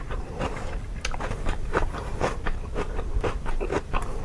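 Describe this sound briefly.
Close-miked eating: chewing and wet mouth smacking, with sticky squelching as fingers mix rice and curry, making a dense run of irregular small clicks and smacks.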